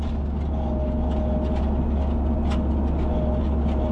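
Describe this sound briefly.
Skid loader engine running steadily under load, heard from the cab, with whining tones that rise and fall as the loader works a bucket of shale.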